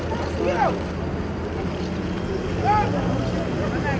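Indistinct murmur of several people talking at a distance, with a voice rising in pitch about a second in and another about three seconds in, over a steady low hum.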